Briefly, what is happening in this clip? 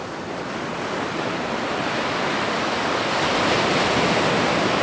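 Sea waves washing against a rock breakwater, with wind.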